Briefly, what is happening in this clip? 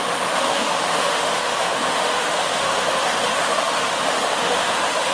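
Fast-flowing floodwater rushing past submerged trees and bushes: a steady, unchanging rushing noise.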